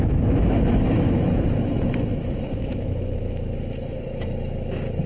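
Mazda MX-5 rolling along with its engine and tyres making a low rumble that fades steadily as the car slows. A few faint ticks come in the second half.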